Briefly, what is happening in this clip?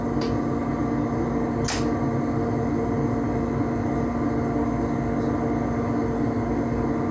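Electric train heard inside its cab while running at a steady speed: a constant hum of several fixed tones over a low rolling rumble.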